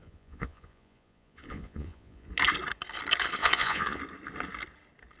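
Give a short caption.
Leaves, bracken and twigs rustling and scraping close against the camera and clothing as the wearer pushes through dense undergrowth. It comes in two spells.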